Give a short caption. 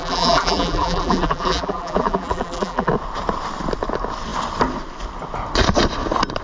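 Mountain bikes riding down a dry dirt trail covered in dead leaves: knobby tyres crunching and skidding over dirt and leaves, with many sharp clicks and rattles from the bikes.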